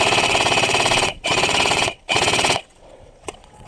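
Systema PTW electric airsoft rifle firing three full-auto bursts close to the microphone: a long burst of about a second and a quarter, then two shorter ones, each a rapid, even rattle of shots.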